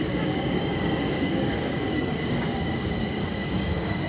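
Stockholm metro train moving along an underground platform: a steady rumble of wheels on rail with a continuous high-pitched whine or squeal over it.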